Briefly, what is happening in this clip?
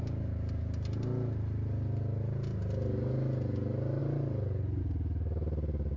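Side-by-side UTV engine running under way on a rough dirt trail, its pitch rising and falling several times as it speeds up and eases off. Scattered ticks and clatter from the machine rattling over the ground.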